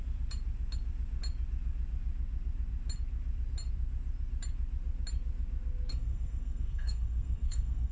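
Narrowboat diesel engine idling as a steady low rumble, with short metallic clicks about twice a second over it.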